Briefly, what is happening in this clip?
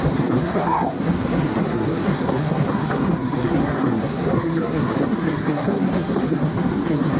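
Steam-hauled passenger train running along the line behind an SECR C class 0-6-0 locomotive: a steady running noise with wheels clattering over the rail joints.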